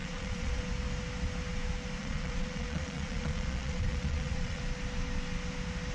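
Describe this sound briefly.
Steady mechanical hum, a constant low rumble and airy hiss with a single unchanging mid-pitched tone.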